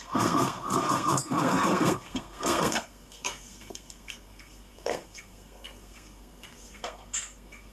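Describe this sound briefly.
Electrolux 345 cylinder vacuum cleaner being handled on the carpet.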